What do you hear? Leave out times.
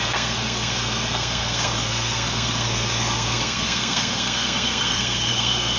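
JCB 3DX backhoe loader's diesel engine running steadily as the backhoe arm swings, a low even hum.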